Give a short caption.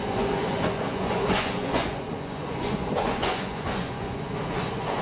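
Birney streetcar rolling along its track, heard from inside the car: a steady rumble of steel wheels on rail.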